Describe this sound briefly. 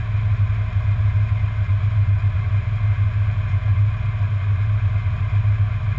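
1994 Ford Bronco's V8 engine running at low revs, heard as a steady exhaust note right beside the tailpipe under the truck.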